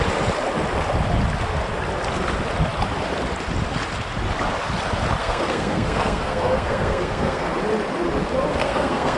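River current swirling and rushing around a kayak as it paddles through boils and eddies, with wind buffeting the camera microphone.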